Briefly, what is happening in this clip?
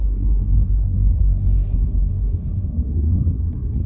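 Car driving, heard from inside the cabin: a steady low rumble of engine and road noise.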